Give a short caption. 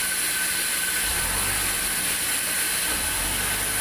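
Large vertical band saw running with a steady high whine and a low rumble as it cuts through timber.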